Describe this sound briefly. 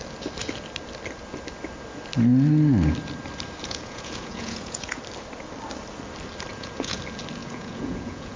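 Close-miked chewing and biting of fried chicken, with scattered small clicks and crunches.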